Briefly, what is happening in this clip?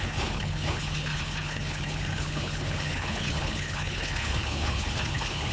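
Lamborghini tractor engine running steadily under load while its PTO-driven flail mower, with swinging hammers, chops through grass, brambles and small branches, with continual crackling and snapping from the material being shredded. The sound fades slightly as the tractor moves away.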